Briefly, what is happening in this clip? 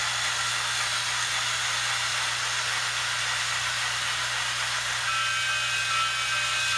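Battery-powered Thomas TrackMaster toy train motors whirring steadily as the engines run along the plastic track.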